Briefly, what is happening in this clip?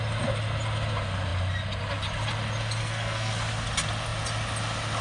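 Shantui crawler bulldozer's diesel engine running steadily.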